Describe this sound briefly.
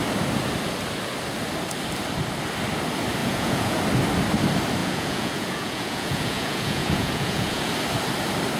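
Small lake waves breaking and washing up a sand beach, with wind rumbling on the microphone.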